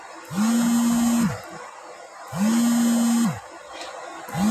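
A small electric motor buzzing in even pulses, about one second on and one second off, three times. Each pulse slides up in pitch as it starts and down as it stops.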